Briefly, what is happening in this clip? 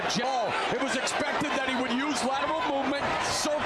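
Boxing broadcast audio: a man's voice commenting steadily over arena crowd noise, with a few short, sharp knocks.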